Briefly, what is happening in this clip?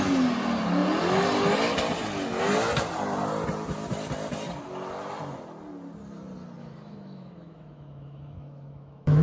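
A turbocharged Chevrolet Silverado drift truck's engine revving up and down hard through slides, with tyres squealing.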